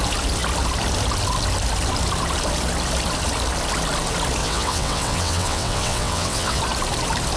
fountain outside the garden centre
the federal motorway 100 connects now the districts berlin mitte, charlottenburg-wilmersdorf, tempelhof-schöneberg and neukölln. the new section 16 shall link interchange neukölln with treptow and later with friedrichshain (section 17). the widening began in 2013 (originally planned for 2011) and shall be finished in 2017.
sonic exploration of areas affected by the planned federal motorway a100, berlin.
march 12, 2016